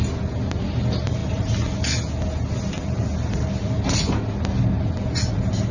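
A steady low rumble with three short hissing rustles, about two and a half, four and a half and nearly five and a half seconds in.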